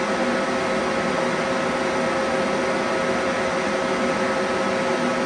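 Steady hiss with a faint electrical hum and a couple of thin steady tones: the background noise of the recording, with no other event.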